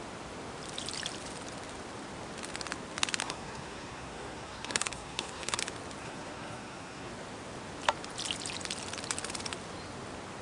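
A small songbird bathing in a shallow bowl of water: several short bursts of splashing as it flutters its wings in the water, over a steady hiss.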